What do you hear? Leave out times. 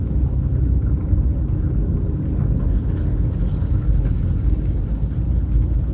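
Steady low rumble of a car's engine and tyres heard from inside the cabin as the car rolls slowly along.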